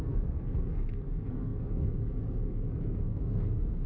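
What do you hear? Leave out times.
Steady road and engine rumble inside a moving car's cabin.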